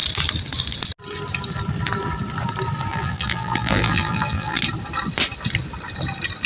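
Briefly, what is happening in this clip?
Cooking liquid poured from a frying pan of ramen noodles into a camp pot, splashing and dripping, with scattered clicks.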